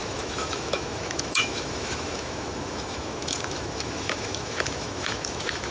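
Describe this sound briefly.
A knife clicking and scraping against a plate while cutting through a thick cooked steak: a dozen or so sharp, irregular clicks over a faint steady hiss.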